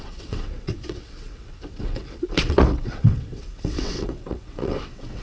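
Footsteps and scuffs on a snow-dusted wooden deck, with a few sharper knocks, the loudest about two and a half seconds in.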